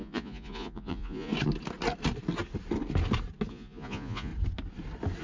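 A cardboard box being handled and opened by hand: irregular taps, knocks and scrapes of the cardboard flaps.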